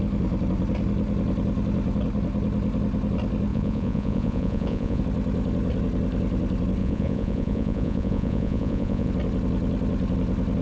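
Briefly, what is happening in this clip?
Yamaha R1 inline-four motorcycle engine idling steadily through a Yoshimura aftermarket exhaust, with no revving.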